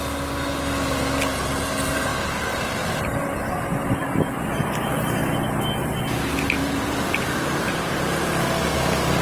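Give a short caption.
Komatsu PC130 excavator's diesel engine running steadily as the machine travels on its steel tracks.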